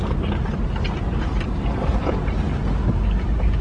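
A person chewing a mouthful of hamburger with the mouth closed: soft, irregular mouth clicks.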